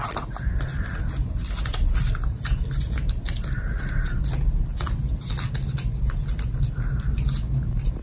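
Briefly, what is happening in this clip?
Origami paper rustling and crinkling in the hands as flaps are folded up and creased, heard as faint scattered crackles and clicks.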